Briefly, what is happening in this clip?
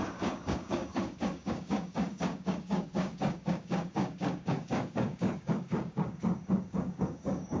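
Class 50 two-cylinder steam locomotive working a freight train.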